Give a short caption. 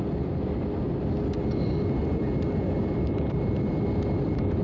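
Steady cabin noise inside an Airbus A320 on approach: the engines and airflow make a constant rush with a steady low hum.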